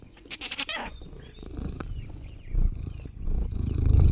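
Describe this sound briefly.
Cat vocalizations: calls and purr-like sounds in irregular bursts, some deep and loud, others higher and bending down in pitch.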